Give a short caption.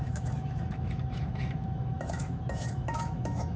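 Batter being scraped out of a stainless steel mixing bowl: repeated light scrapes and clicks of a utensil against the metal bowl, over a steady low hum.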